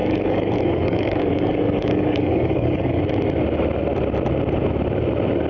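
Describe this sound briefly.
Motorcycle engine running steadily at low speed on a rough grassy trail, its pitch rising and falling a little with the throttle, with frequent rattling clicks from the bike over the bumps.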